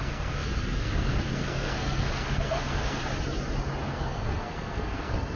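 Small sea waves washing onto a sand beach with wind on the microphone, over a steady low drone from a watercraft engine offshore that stops about four and a half seconds in.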